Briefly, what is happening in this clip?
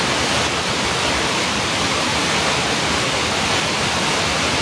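Creek waterfall pouring down over rocks: a loud, steady rush of falling water with no change.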